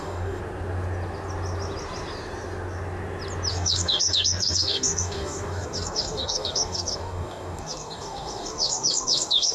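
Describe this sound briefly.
Male lazuli bunting singing.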